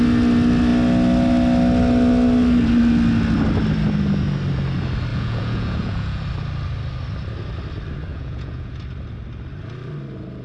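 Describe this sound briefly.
Aprilia Tuono V4 1100's V4 engine running at steady throttle in third gear.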